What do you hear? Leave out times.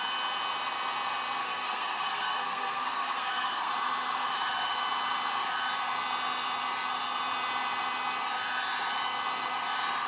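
A few faint clicks.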